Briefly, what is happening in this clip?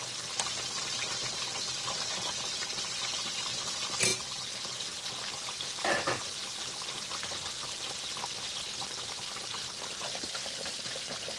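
Floured milkfish (bangus) fillets frying in hot oil in a large stainless steel pan: a steady sizzle and crackle.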